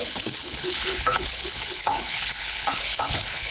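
Shrimp frying in hot oil in a small saucepan, a loud steady sizzle, being pan-fried until half-cooked. A spatula turns them, clicking against the pan a few times.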